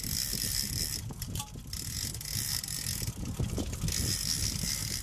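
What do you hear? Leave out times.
A big-game conventional fishing reel is cranked in spurts as a hooked fish is reeled in, its gears whirring and ratcheting, stopping and starting again.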